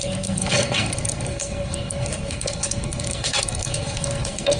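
Plastic blister pack of candies crinkling and clicking as the sweets are pressed out through the foil backing, with several sharp clicks, the loudest a little after a second in and again at about three and a half seconds.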